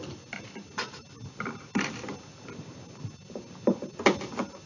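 Cardboard cut-out shapes being handled and slid about on a tabletop: irregular taps, scrapes and rustles, the sharpest taps about four seconds in.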